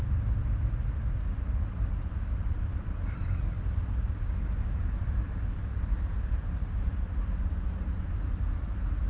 Düsseldorf, Hofgarten, Landskrone, Seeufer
Mittags am Seeufer der Landskrone - dichtes Treiben des Seegefieders, Möwen, Enten, Schwäne, Perlhühner - das Rauschen des Strassenverkehrs
soundmap nrw: social ambiences/ listen to the people - in & outdoor nearfield recordings